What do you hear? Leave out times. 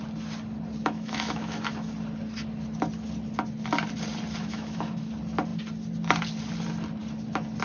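Hands crushing and crumbling blocks of pressed baking soda: an irregular run of crisp crunches and crackles as the chunks break and powder falls through the fingers, over a steady low hum.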